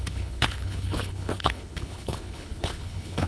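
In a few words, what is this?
footsteps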